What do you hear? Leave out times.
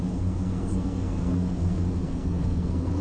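Toyota Land Cruiser 80 engine heard from inside the cabin while driving, its revs rising and falling, with occasional knocks.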